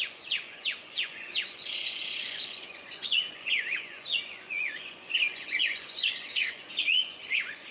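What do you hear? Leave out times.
Many songbirds chirping and trilling together, a dense chorus of quick sweeping notes and buzzy trills.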